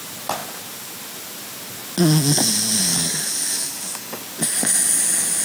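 Corgi snoring in deep sleep: noisy snoring breaths start about one and a half seconds in and come again near the end. A single sharp click just after the start is the loudest sound.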